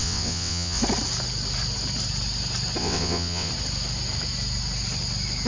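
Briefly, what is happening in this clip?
Young macaques feeding.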